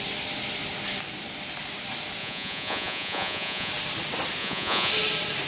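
Oxy-fuel cutting torch hissing steadily as its flame cuts through steel plate, growing louder for about a second near the end.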